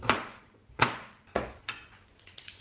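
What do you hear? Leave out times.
Kitchen knife cutting potato on a plastic chopping board.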